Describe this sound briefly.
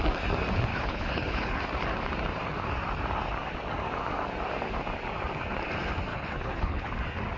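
Boeing 777-300ER's twin GE90 turbofans at takeoff thrust: a loud, steady jet-engine rumble with wind on the microphone.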